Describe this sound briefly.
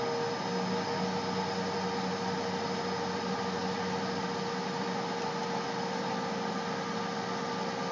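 Jet engines of a regional jet at idle heard inside the cabin: a steady hum with a steady whine running through it.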